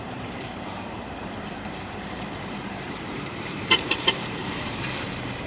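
Steady city traffic noise with a low engine hum, and two quick car-horn toots about three and a half seconds in.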